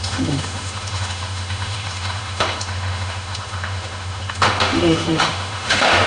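Puri frying in hot desi ghee in an iron kadhai, a soft steady sizzle over a low hum, with a metal slotted spoon knocking and scraping against the pan several times in the second half, loudest about six seconds in.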